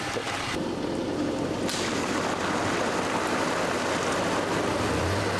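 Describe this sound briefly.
Ram 1500 Rebel pickup driving through mud and water: a dense, loud rush of splashing and tyre noise over a low rumble that swells and fades several times.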